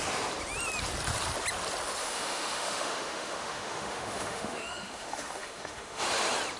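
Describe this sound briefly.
Small waves washing on a sandy beach with some wind, and a few short bird chirps scattered through.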